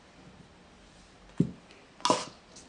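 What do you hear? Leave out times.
Small tools and parts knocked and set down on a workbench.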